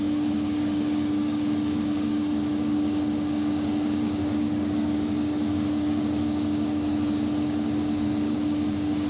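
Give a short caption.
Large natural gas engine-generator running steadily under load while supplying about 300 kW to the grid: a constant engine drone with a strong, even hum.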